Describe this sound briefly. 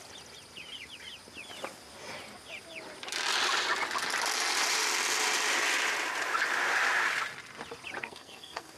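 Silkie chicks peeping throughout.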